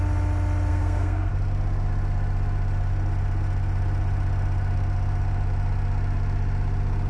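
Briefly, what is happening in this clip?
An excavator's diesel engine running steadily, heard from inside the cab.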